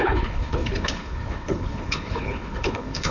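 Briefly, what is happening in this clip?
Spanners clicking and scraping on plastic water-pipe fittings as they are tightened: a run of irregular sharp clicks and ticks.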